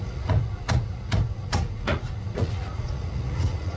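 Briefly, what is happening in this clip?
Chinese cleaver chopping roast poultry through skin and bone on a thick wooden chopping block. The sharp chops come irregularly.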